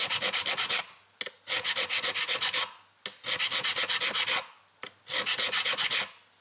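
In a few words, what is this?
file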